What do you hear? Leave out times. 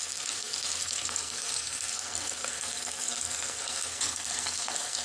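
Sliced onions sizzling in hot oil in a pan, a steady frying hiss, while a metal spatula stirs them with scattered scrapes and taps against the pan.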